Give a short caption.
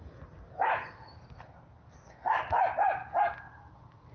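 A small dog barking in short separate barks.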